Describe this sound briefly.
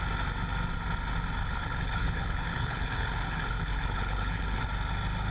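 Buell 1125R's V-twin engine running at a steady pitch under constant wind rush.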